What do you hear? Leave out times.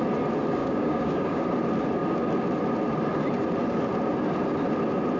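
Airbus A320's CFM56 turbofan engines at takeoff thrust, heard inside the passenger cabin: a loud, steady rush with several steady whining tones above it, through the takeoff roll and liftoff.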